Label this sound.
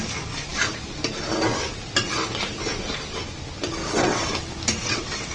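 spatula stirring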